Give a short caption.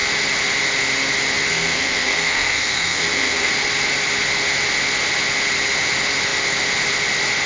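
Model airplane's motor and propeller running steadily in flight, heard close up from a camera mounted on the plane: a strong steady high whine over a hiss.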